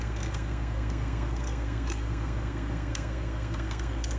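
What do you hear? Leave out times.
Scattered small metal clicks and taps of a wrench and screwdriver working the adjusting screw on a carburetor's accelerator-pump arm linkage as it is loosened, over a steady low hum.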